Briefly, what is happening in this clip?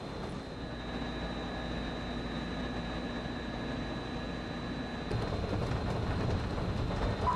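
Walt Disney World monorail train running on its beamway: a steady electric hum with a faint high whine.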